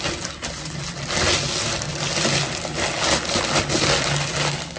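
Parcel packaging being crinkled and torn open by hand, an irregular run of rustling and crackling as the trainers are unwrapped.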